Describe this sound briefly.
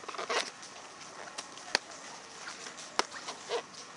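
Cleaver made from a saw blade chopping into a banana plant's fleshy stem.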